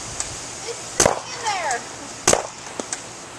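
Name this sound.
paintball gun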